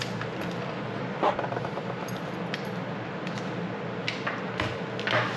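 Handling noises from a motorcycle helmet and intercom headset wire: a few scattered light clicks and knocks while the wire is worked into the helmet liner, then a louder rubbing bump near the end as the helmet is turned round.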